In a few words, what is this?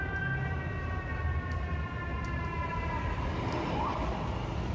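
siren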